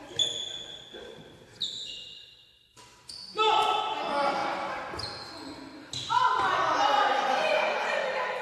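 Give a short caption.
Badminton rally in a reverberant sports hall: rackets strike the shuttlecock over and over, each hit a sharp crack, some with a short high ping, along with footfalls on the wooden court.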